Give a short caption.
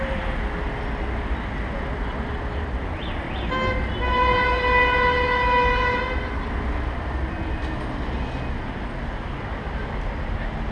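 Street traffic with a steady low rumble; vehicle horns sound several times.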